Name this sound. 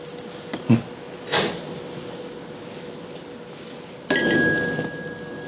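service bell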